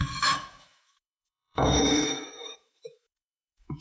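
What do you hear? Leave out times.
Tableware handled on a wooden tabletop: a light clatter.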